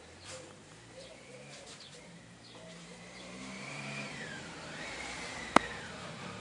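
A motor vehicle's engine running and revving, with a whine that glides up and down and grows louder over the second half. A single sharp click comes about five and a half seconds in.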